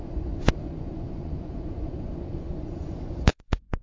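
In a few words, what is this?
jet engine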